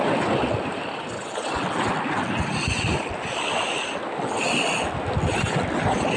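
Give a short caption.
Wind buffeting the microphone and waves slapping a small boat.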